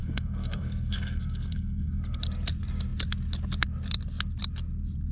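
Hand pipe cutter being squeezed through a plastic water line, making a string of short, sharp, irregular clicks. Under it runs the steady low drone of an idling engine.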